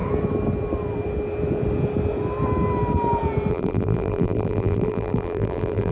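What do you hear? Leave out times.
Jet airliner landing at a distance: a steady engine rumble with a constant hum running through it as the plane flares and touches down on the runway.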